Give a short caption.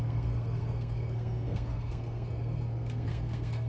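Scania L94UA articulated bus in motion, heard from inside the passenger cabin: a steady low engine drone with road noise.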